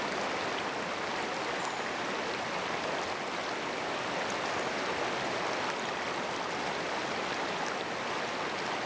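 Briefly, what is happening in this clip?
Shallow river rapids rushing over rocks close to the microphone: a steady, even rush of water.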